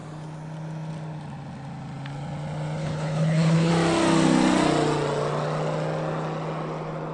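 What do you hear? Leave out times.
Moki 250 five-cylinder radial engine of a large-scale RC Lavochkin La-7 warbird running at speed in flight.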